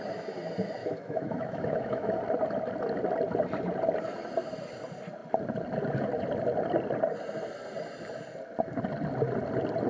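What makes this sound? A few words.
scuba breathing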